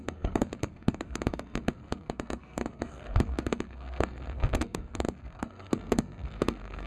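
Fireworks display in a barrage: shells bursting in a rapid, uneven string of sharp bangs and crackles, several a second.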